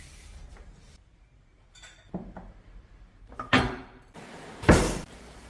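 Kitchen dishes and utensils clinking and clattering: a short hiss at the start, then a few separate sharp knocks, the loudest about four and a half seconds in.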